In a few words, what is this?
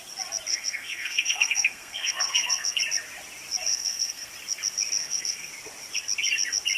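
insect and birds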